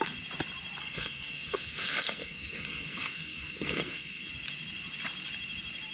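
Steady high-pitched chorus of night insects shrilling in several layers, with scattered knocks, clinks and scuffs of a person handling a bowl and stepping about on dry ground.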